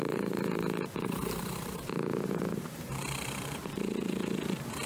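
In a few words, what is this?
cat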